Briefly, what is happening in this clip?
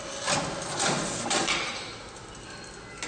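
Small kiosk card printer working.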